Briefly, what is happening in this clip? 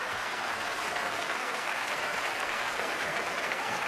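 Large theatre audience applauding steadily in response to a comedian's joke.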